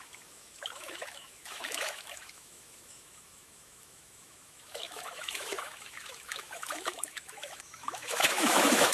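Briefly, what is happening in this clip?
Stream water splashing and sloshing in separate bursts as a person wades and reaches into it.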